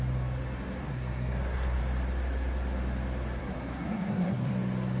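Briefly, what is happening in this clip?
A diesel multiple-unit train's engines droning as it rolls slowly into the platform.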